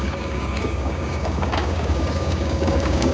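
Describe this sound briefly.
VS-2260 plastic shredder running, its toothed rotor chewing white and green plastic waste. A steady low hum with scattered cracks and snaps as the pieces are cut.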